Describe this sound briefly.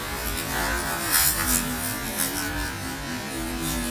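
A low steady hum with a few faint held tones that change pitch now and then.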